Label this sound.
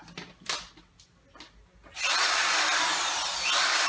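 power drill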